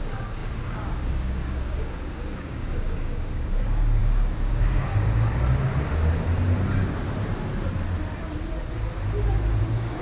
Löhrrondell, Bus Station, Koblenz, Deutschland - Löhrrondell 8
Binaural recording of the square. Eight of several recordings to describe the square acoustically. People on the phone or talking, waiting for the bus on a friday afternoon .
Koblenz, Germany, 19 May